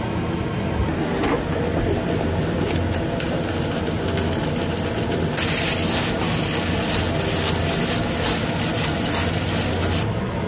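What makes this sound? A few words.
running water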